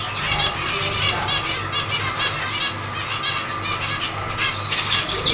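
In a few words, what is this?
finch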